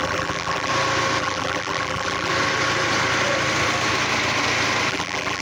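Vehicle engine running steadily at an even level, with a faint steady whine over it.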